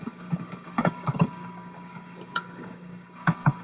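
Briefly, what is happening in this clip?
Scattered clicks of a computer mouse and keyboard.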